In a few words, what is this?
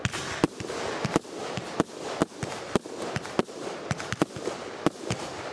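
fireworks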